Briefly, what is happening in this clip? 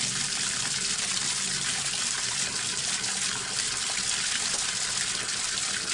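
Laundry tub faucet running full into a utility sink with its drain plugged, filling the sink to flush-test the freshly snaked drain line.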